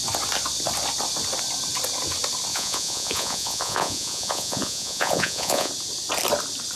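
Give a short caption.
A large Canary mastiff crunching a chicken frame.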